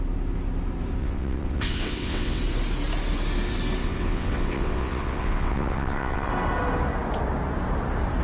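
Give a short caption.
LiAZ-5292.60 city bus standing at a stop with its engine running, a steady low rumble.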